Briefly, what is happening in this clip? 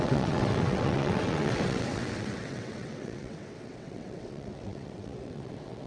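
Small waves breaking and washing up a sandy beach.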